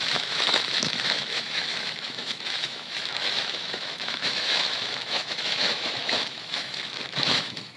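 Plastic packaging crinkling and crackling as a bundle of plastic-wrapped hijabs is pulled out of a plastic mailer bag, dying away near the end.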